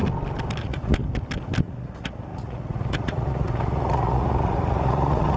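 A vehicle engine running while under way, with sharp knocks and rattles, mostly in the first half; the engine hum grows louder from about three seconds in.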